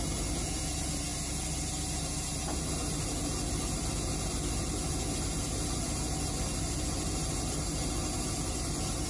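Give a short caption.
Samsung front-loading washing machine in its spin cycle.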